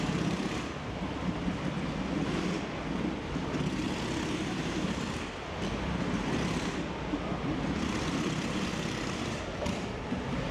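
Motorcycle engine running steadily as it circles the wooden wall of a Wall of Death drum.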